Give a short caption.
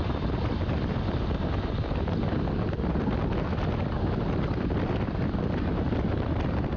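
Steady, loud wind rush over the microphone of a motorcycle on the move, with the engine running underneath it.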